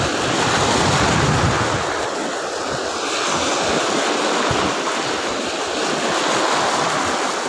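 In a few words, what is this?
ocean waves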